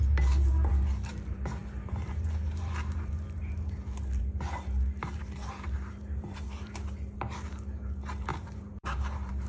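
A cooking utensil clinking and scraping against a bowl or pan as food is stirred, in irregular short knocks, over a low rumble that is loudest near the start.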